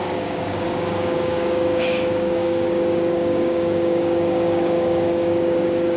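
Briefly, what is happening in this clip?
Machinery running steadily at constant speed: an even hum with two steady pitched tones.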